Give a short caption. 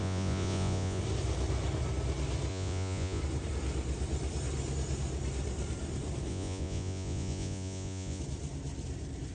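Two diesel-electric freight locomotives, an EMD SD70ACu and a GE AC4400CW, running at full power up a heavy grade.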